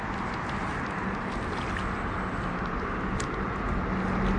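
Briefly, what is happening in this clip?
Spinning reel being cranked to bring in a hooked fish, over steady outdoor noise.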